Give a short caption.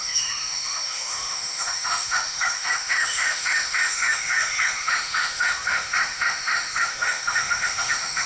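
Steady high-pitched insect chirring with scattered short bird chirps.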